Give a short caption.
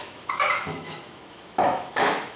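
Sharp knocks of tools on the potter's wheel.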